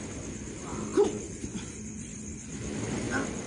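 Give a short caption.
Scattered short vocal outbursts, grunts or shouts, over a quiet background with a steady high whine.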